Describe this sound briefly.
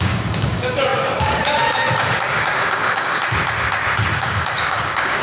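Basketball game sounds in a sports hall: a ball bouncing on the wooden court, short high shoe squeaks, and voices shouting, with echo.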